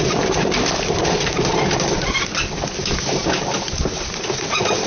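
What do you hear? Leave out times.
Pony-drawn iBex carriage moving over a rough, rutted track: a continuous rattling and clattering, dense with sharp knocks from the wheels and frame.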